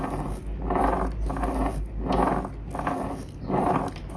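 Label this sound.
spirograph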